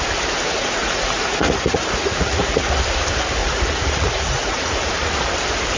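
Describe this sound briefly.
Stones being pulled out of a dry-stone wall and dropped onto concrete and other stones.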